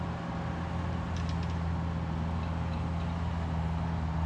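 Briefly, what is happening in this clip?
Bobcat 873 skid steer's diesel engine running steadily as the machine drives across grass and undergrowth, powering a quick-attach EZ Mow 72-inch brush cutter.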